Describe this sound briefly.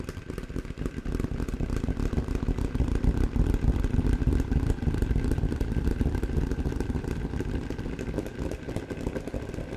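Fast fingertip tapping on wooden objects, two layered tracks, drenched in added echo and reverb so the taps blur into a dense, rolling texture. It swells and eases in waves.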